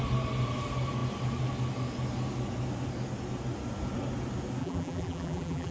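Taiwan Railway EMU800-series electric multiple unit rolling slowly past a station platform: a steady low hum with running noise and a faint whine that falls slightly in pitch. The sound cuts off abruptly near the end.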